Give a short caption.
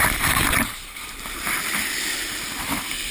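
Snowboard sliding and scraping over snow on a downhill run, a steady hiss that swells and fades as the board carves.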